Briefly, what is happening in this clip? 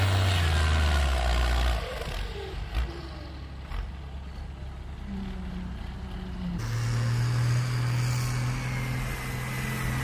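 Turbocharged Perkins 6354 six-cylinder diesel of a Massey Ferguson 698T pulling a sledge under full load.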